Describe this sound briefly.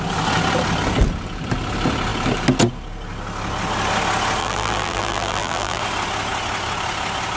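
Diesel engine of a 1999 International 3800 school bus idling steadily, heard up close at the open engine bay.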